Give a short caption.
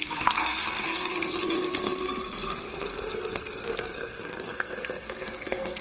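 Broth poured from a pot into a tall glass jar, the splashing stream rising steadily in pitch as the jar fills.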